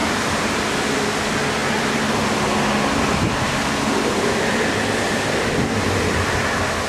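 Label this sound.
fountain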